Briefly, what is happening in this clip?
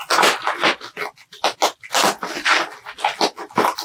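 Packaging being cut and torn open with stainless steel scissors.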